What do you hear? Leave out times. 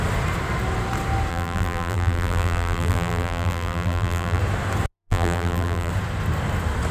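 City street traffic: cars and motorcycles running past in a steady low rumble.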